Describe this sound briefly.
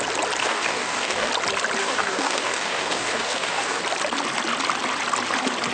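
Shallow, rocky river flowing and splashing over stones close to the microphone, a steady water sound.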